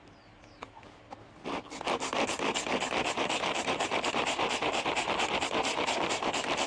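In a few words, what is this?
scraping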